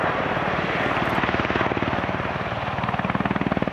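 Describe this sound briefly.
V-22 Osprey tiltrotor flying in helicopter mode with its nacelles tilted up, descending on approach. Its two big proprotors chop with a fast, even beat over the turbine engines' steady noise.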